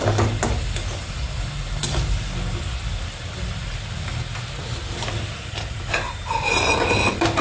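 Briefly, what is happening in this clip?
Pieces of food frying in hot oil in an aluminium kadai with a quiet sizzle over a steady low hum.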